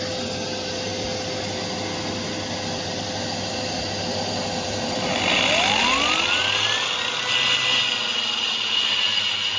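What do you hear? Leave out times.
Parkside PMNF 1500 A1 wall chaser with twin diamond blades: the motor spins up to a steady whine.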